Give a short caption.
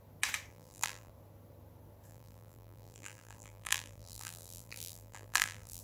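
Keys of an HP GK100 mechanical keyboard with Outemu switches being pressed one at a time: a dozen or so short, sharp clacks at uneven intervals, some in quick pairs.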